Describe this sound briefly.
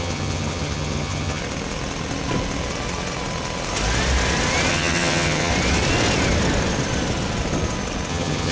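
Toy pickup truck whirring as it is rolled across the floor, in four spells, its whine rising and falling in pitch.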